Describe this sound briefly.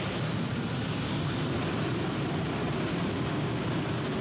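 Isotov TV3-117M helicopter turboshaft engines of a modified pulling tractor running loud with a jet-like rush.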